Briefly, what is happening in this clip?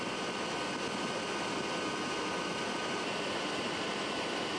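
Ultralight aircraft's engine and propeller running steadily in flight, heard from inside the cockpit.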